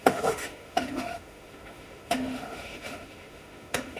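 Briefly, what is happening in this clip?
Steel spatula stirring and scraping potato chunks and frying spice paste in a steel karahi.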